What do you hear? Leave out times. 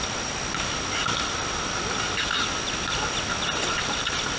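Volleyball being struck and players' shoes on a concrete court: scattered sharp slaps and taps.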